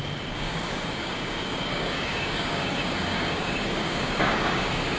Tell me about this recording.
At the bus terminal, Old bus terminal, lunar New Year, Binaural recordings, Sony PCM D100+ Soundman OKM II